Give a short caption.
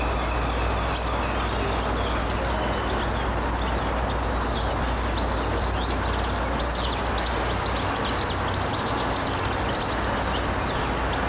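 Outdoor woodland ambience: small birds chirping in short, scattered calls over a steady low background hum.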